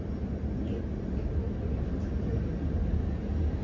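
Steady low rumble of a KAMAZ-6282 electric bus running along the road, heard from inside its cabin.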